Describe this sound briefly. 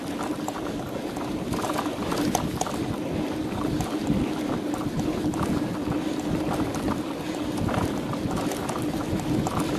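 Mountain bike rolling fast along a sandy dirt track: steady tyre and drivetrain noise with a low hum.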